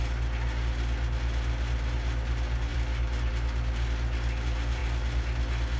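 A steady low hum, unchanging throughout, with no distinct knocks or other events.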